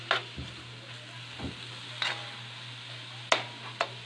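Pork cubes sizzling in oil in a wok while a metal spatula stirs them, knocking and clinking against the pan about six times, the sharpest knock about three and a half seconds in.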